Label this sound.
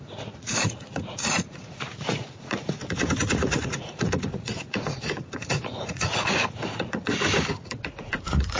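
wood filing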